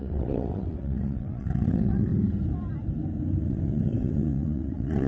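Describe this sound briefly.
Several cruiser motorcycles riding slowly past in a procession, their engines giving a steady low rumble.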